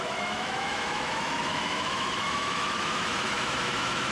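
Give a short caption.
3D-printed 170 mm geared electric ducted fan, a brushless motor driving a printed planetary gearbox, spooling up under throttle with a whine that climbs steadily in pitch.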